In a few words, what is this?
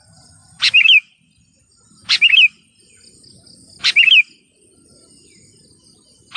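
bulbul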